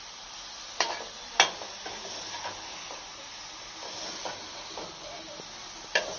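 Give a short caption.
Chopped ridge gourd (tori) and tomatoes sizzling in an aluminium pot, stirred with a metal spoon.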